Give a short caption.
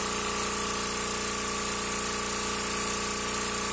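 Hatlapa W 220 reciprocating air compressor, driven by an electric motor, running on test.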